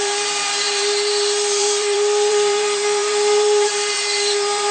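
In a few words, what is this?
router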